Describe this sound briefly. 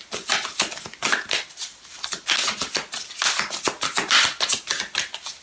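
A deck of tarot cards being shuffled by hand: a run of quick, irregular papery flicks and taps, coming in clusters with short pauses between.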